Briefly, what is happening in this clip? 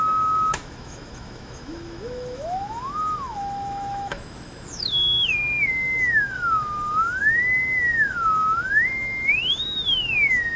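A single pure whistling tone from an audio signal generator, swept by hand up and down in pitch, from low to very high.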